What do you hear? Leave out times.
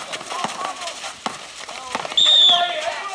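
Basketball pickup play: the ball bounces and shoes strike the hard court in many short knocks, while players shout and call to each other.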